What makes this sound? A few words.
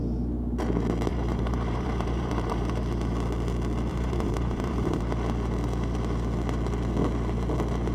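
welding arc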